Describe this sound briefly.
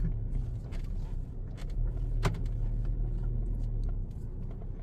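Car engine and tyres running steadily at low speed, heard from inside the cabin as a low, even rumble over a rough dirt track, with scattered small knocks and rattles.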